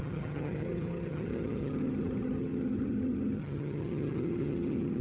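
Modified Bajaj Pulsar RS200 motorcycle engine and exhaust running at road speed. The pitch holds, rises about two seconds in, dips briefly with a drop in loudness at about three and a half seconds, then climbs steadily again.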